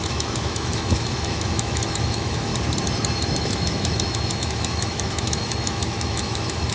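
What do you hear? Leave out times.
KiwiRail DX-class diesel-electric locomotive's V12 diesel engine idling with a steady low rumble and hum, holding an even level throughout.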